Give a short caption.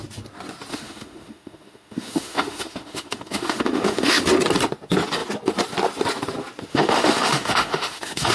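Packaging of a new brake set being unpacked by hand: several stretches of crinkling and tearing wrapping.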